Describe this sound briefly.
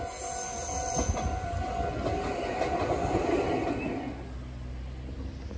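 Japanese railway level-crossing warning bell ringing in a steady repeating pattern as a Meitetsu train runs by on the Mikawa Line.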